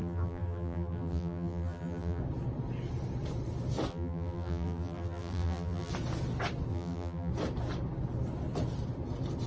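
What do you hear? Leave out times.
Puppy gnawing on a marrowbone: scattered sharp clicks of teeth on bone at an uneven pace, over a steady low hum.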